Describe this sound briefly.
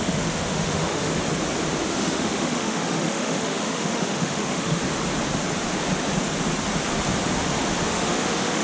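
Steady rush of a rocky bush stream, growing a little louder as it comes nearer.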